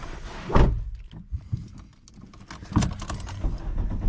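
Someone settling into a small car's driver's seat: rustling and a single thump about a second in, then small clicks and key jangles at the ignition, with the dashboard lights on. The Ford Ka's engine catches at the very end and starts running with a low rumble.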